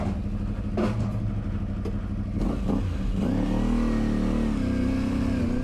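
Parallel-twin motorcycle engine running and pulling away, with a couple of short knocks early on. The revs rise about three seconds in, hold, then ease off near the end.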